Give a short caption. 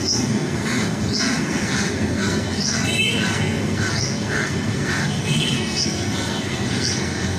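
Birds calling in a garden.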